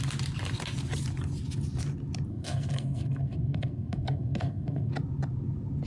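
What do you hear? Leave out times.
Trading cards and a clear plastic card sleeve being handled: faint crinkling and rustling as a card is slid into the sleeve.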